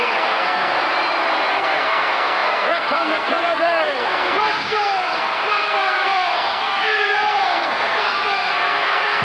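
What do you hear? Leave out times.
Large arena crowd making a steady din throughout, full of shouts, yells and whoops that rise and fall in pitch.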